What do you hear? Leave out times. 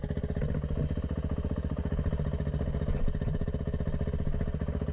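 Dirt bike engine running as it is ridden down a rough dirt trail, the revs rising and falling with the throttle, heard from the rider's helmet.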